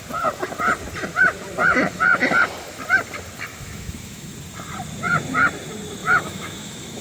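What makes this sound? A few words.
duck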